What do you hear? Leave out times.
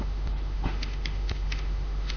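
Computer keyboard being typed on.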